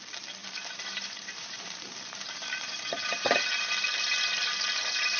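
Hot cooking oil sizzling in an aluminium karahi, the hiss growing louder about halfway through, with a couple of light knocks about three seconds in.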